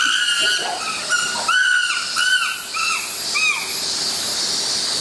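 A chimpanzee giving a quick series of short, high, arching calls, about eight of them, that stop about three and a half seconds in, over a steady high hiss.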